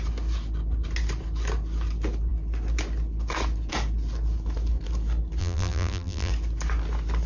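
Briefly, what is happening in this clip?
US paper dollar bills being counted by hand: a string of short crisp snaps and rustles as the notes are flicked over one by one, with a steady low hum beneath.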